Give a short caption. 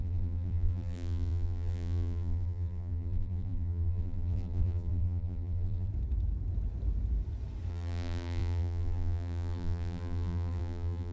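Steady low rumble of a car driving on an asphalt road, heard from inside the cabin.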